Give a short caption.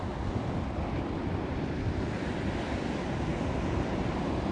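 Sea waves breaking and washing over a rocky shore on a flooding tide, with wind blowing.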